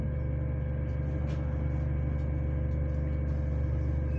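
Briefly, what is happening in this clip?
Inside a Go-Ahead London Enviro400H hybrid double-decker bus under way.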